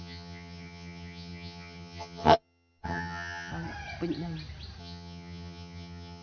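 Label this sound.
bird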